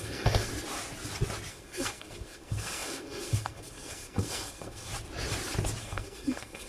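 Hands kneading strudel dough on a floured worktop: faint, irregular soft thuds and rubbing as the dough is pressed and folded against the surface.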